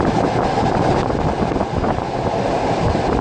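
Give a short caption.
Passenger train running at speed, heard from inside the carriage: a steady rumble of wheels on rails with frequent small knocks and clicks throughout.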